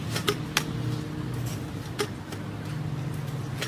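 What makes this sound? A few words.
seedling transplanter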